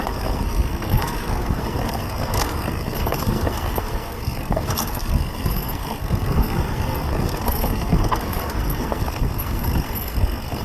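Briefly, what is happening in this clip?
Mountain bike riding fast downhill on a dirt singletrack: a steady rumble from the ride over the trail, with frequent sharp clicks and rattles from the bike.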